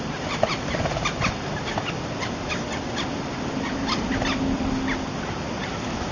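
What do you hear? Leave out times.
Hairy woodpeckers foraging on tree trunks: faint, irregular soft taps and ticks on bark.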